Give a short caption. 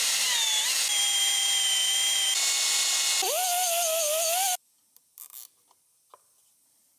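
Cordless drill with a small twist bit drilling through a thin aluminium plate.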